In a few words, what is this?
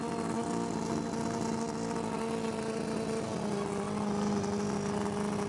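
motorcycle engine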